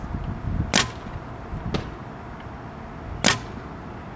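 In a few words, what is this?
paintball gun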